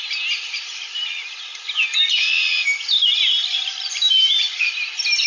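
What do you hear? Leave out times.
Several songbirds chirping and singing: a busy run of short calls and trills.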